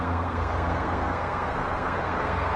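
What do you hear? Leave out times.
City street traffic: a steady wash of cars passing and idling.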